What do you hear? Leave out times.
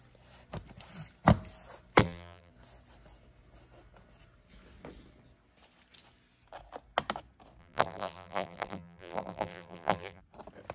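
Plastic door sill trim being pressed and knocked into place by hand, snapping its clips home.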